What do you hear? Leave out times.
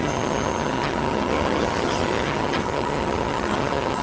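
Automatic piston bottle-filling line running: steady machine hum with scattered clicks and a couple of short hisses.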